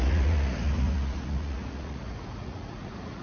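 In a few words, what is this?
traffic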